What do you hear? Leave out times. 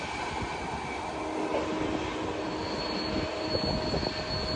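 Running noise of an Indian Railways passenger train heard from an open coach doorway.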